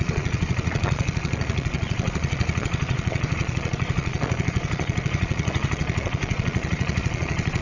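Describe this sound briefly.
A small engine running steadily out of sight, with a rapid, even chugging beat that does not change.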